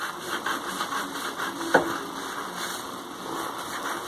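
Scissors snipping through folded crepe paper, a quick run of short cuts, with one sharper click about two seconds in.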